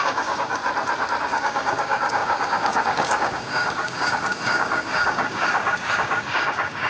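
Hornby 8F model steam locomotive's Wheeltappers DCC sound decoder playing through a small 25x25x7 mm speaker: the tail of a whistle cuts off just at the start, then an even beat of steam exhaust chuffs, about five a second, growing fainter near the end.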